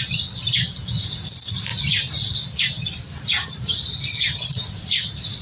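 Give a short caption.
Small birds chirping.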